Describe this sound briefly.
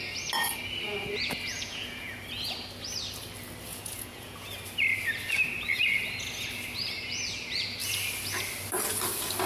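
A metal slotted spatula stirring and scraping grated coconut in an aluminium kadai.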